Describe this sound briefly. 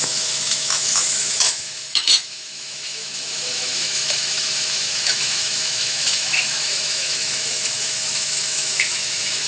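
Small boneless chicken pieces sizzling steadily in oil in a pan, with sharp clicks of eggs being cracked against a bowl's rim.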